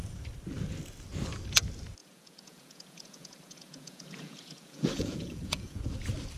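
Wind buffeting and handling rumble on the microphone aboard a fishing kayak, with a few sharp clicks. The rumble drops away suddenly after about two seconds, leaving faint quick ticking from the baitcasting reel as the lure is slowly wound in, then returns abruptly about five seconds in.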